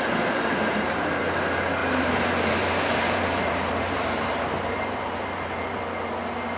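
VIA Rail LRC passenger cars rolling slowly past on the platform track with a steady rumble and a constant low hum, easing off as the train slows toward a stop.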